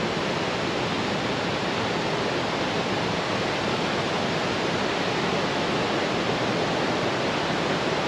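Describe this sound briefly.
Steady rushing water.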